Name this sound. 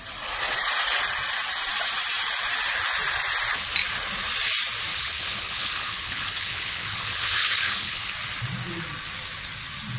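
frying food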